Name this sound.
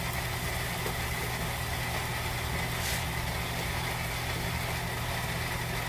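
grain pouring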